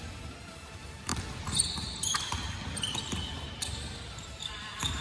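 A basketball dribbled on a wooden gym floor, thumping about twice a second. Sneakers squeak sharply on the floor as the players cut and drive.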